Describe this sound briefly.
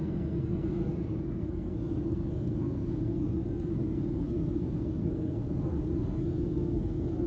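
Steady in-flight cabin noise of a Boeing 737-800 heard from a window seat over the wing: the drone of its CFM56 engines and rushing air, with a steady hum running through it.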